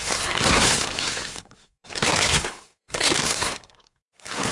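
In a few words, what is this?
newspaper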